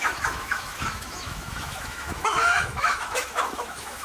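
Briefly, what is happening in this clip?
A flock of desi (Indian country) hens and roosters clucking and calling, many short overlapping calls with louder clusters here and there, over a low rumble.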